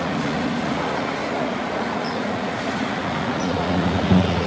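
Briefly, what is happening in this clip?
Double-stack intermodal freight train rolling past on the rails, a steady rumble and rattle of the cars.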